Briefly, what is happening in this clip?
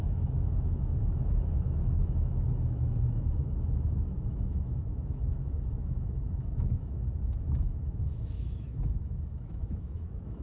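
Car driving, heard from inside the cabin: a steady low rumble of engine and road noise.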